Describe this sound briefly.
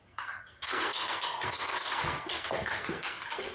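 Aerosol can of clear lacquer hissing in many short bursts as a light first mist coat is sprayed on.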